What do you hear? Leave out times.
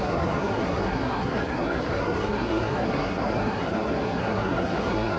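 A 521-series electric multiple unit standing at the platform, its onboard equipment running with a steady whir, and a faint high tone that comes and goes.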